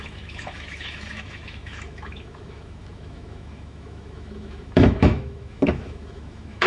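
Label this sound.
pouring liquid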